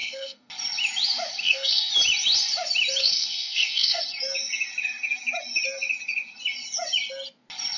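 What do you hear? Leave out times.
Common cuckoo calling its two-note 'cuck-oo'.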